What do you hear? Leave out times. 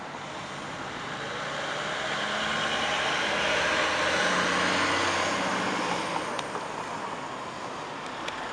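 E-One fire pumper driving past close by with no siren.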